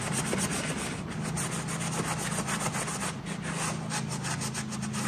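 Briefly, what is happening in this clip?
A blue shop towel rubs and wipes over the steel jaws and body of a Vevor 6-inch milling vise, cleaning off the shipping grease. It is a faint, continuous scuffing made of many short strokes.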